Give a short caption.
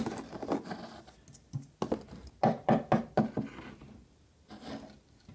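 Toy figures and a cardboard door handled on a wooden tabletop: a string of irregular light taps and knocks as the figures are moved and set down and the door is swung.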